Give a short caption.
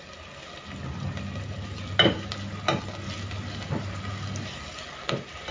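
Onions, green chillies and tomato frying in oil in a metal pot with a steady sizzle, while a metal spoon stirs and scrapes through them.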